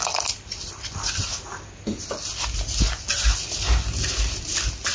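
Hands squeezing and rubbing crumbly coconut-cookie dough in a bowl as milk is worked in, making faint, irregular crunching and squishing, with a louder low knock near the end.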